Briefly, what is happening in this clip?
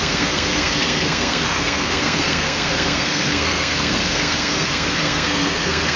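Steady rushing hiss of running water that keeps an even level throughout.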